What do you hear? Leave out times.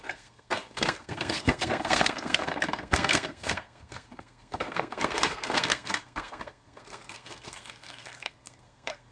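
Foil ration pouches being handled and opened: crinkling and rustling of the foil, with sharp crackles and clicks.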